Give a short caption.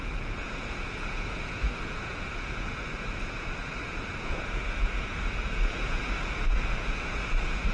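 Steady wash of surf on a sandy beach.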